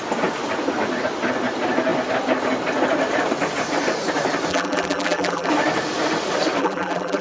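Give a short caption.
Manx Electric Railway crossbench tramcars running along the track: a steady rumble and rapid clatter of wheels on rails.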